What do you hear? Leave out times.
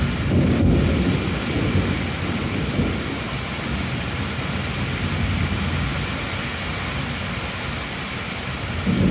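Heavy rain falling as a steady hiss, with low rolls of thunder swelling and fading under it.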